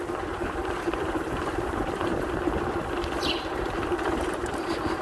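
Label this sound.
machine hum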